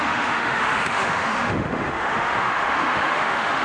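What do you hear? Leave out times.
Wind buffeting the microphone over a steady low rumble of vehicles, with no distinct clanks or horns standing out.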